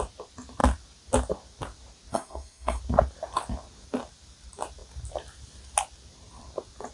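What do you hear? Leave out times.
Close-miked chewing and biting of vanilla ice cream cake with a chocolate top.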